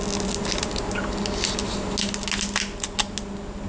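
Crinkling and crackling of a trading card pack's wrapper being handled, irregular sharp crackles bunching together about two to three seconds in.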